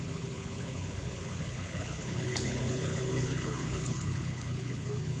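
Steady low hum of a running motor, with one sharp click about two and a half seconds in.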